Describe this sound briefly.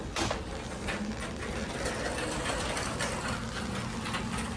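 Steady background hum of a store.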